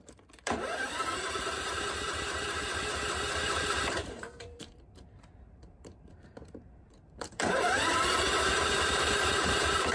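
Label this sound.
generator starter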